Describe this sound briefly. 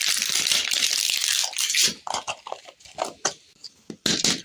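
Crinkly plastic lollipop wrapper being peeled and crumpled by hand: many sharp crackles and clicks.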